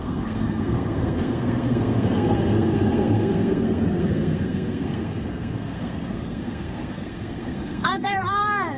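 Steel roller coaster train rumbling along its track, swelling to a peak about three seconds in and then fading. Near the end a high voice sweeps up and down in pitch for about a second.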